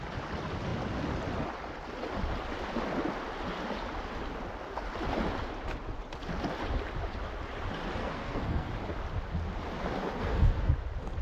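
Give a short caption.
Water washing and sloshing in the shallows, with wind rumbling on the microphone.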